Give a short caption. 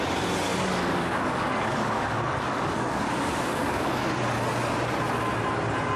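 Car driving, heard from inside the cabin: a steady mix of tyre-on-road noise and engine hum.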